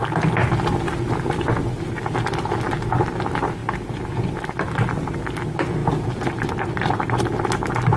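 Pot of zucchini soup at a rolling boil, the water bubbling steadily with many small, irregular pops.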